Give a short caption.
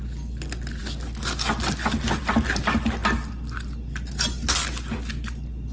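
Large carving knife slicing through a roast turkey's crisp skin and breast meat, crackling and scraping in several spells of strokes, with the odd click of the knife and fork.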